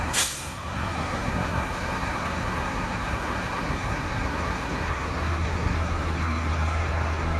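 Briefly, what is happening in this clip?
Dump truck's engine idling steadily.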